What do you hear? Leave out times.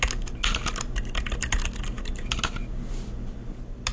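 Fast touch-typing on an SP-111 split southpaw mechanical keyboard fitted with Boba U4 silent tactile switches and GMK keycaps: a dense run of muted keystrokes.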